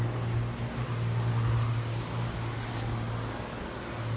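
Steady low drone of a Cessna 402C's twin piston engines and propellers as it climbs away after takeoff, easing off a little about three seconds in and coming back near the end.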